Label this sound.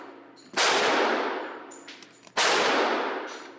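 gunshot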